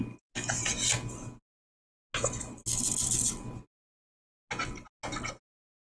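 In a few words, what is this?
paper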